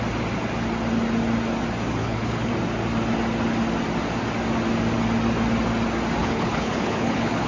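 Steady mechanical hum and rush of an underground railway platform, with a low drone that swells and fades slightly, while no train is moving.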